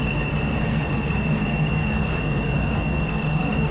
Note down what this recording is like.
General atmosphere, centered around a drone of a single gasbox, recorded with ZOOM H5 amidst industrial building block.